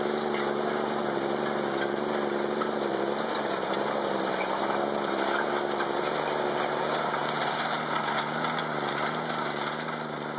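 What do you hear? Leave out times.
Claas Xerion 3800 tractor engine running steadily under load while pulling a disc cultivator through stubble, over a broad rushing hiss.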